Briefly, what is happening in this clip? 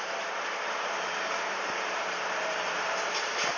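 Liebherr 954 long-front demolition excavator running under load, with its diesel engine and hydraulics keeping up a steady hum and whine.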